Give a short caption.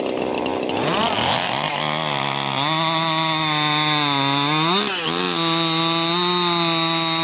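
Two 50cc two-stroke racing chainsaws run one after the other, each at full throttle cutting through a square wooden cant. The engine pitch dips and recovers several times as each saw goes in and out of its cuts.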